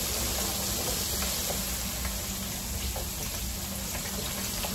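Thin pork chops coated in fish-fry mix frying in hot oil: a steady, even sizzle.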